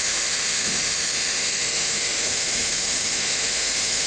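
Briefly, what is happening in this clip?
Chicken and onions sizzling as they fry in an open aluminium pressure cooker.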